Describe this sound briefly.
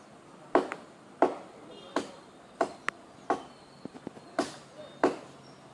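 A blade chopping into a coconut palm.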